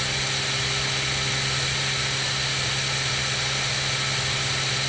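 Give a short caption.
Cirrus SR22's six-cylinder piston engine and propeller droning steadily in cruise flight, with a low hum and a constant rush of air over it.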